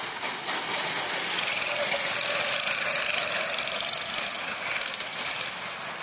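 Go-kart engines buzzing as several karts run round the track, growing louder in the middle and easing off near the end.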